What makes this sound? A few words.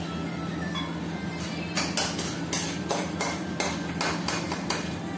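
ladle and wok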